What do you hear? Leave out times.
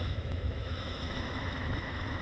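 Honda motorcycle riding on the road, a dense engine rumble mixed with wind noise on the bike-mounted microphone.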